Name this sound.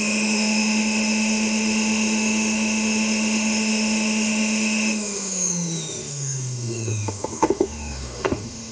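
juicer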